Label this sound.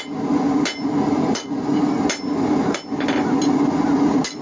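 hammer on anvil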